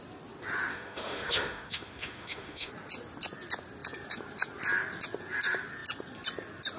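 Indian palm squirrel chirping: a long run of short, sharp, high chirps, about three a second, starting a little under one and a half seconds in.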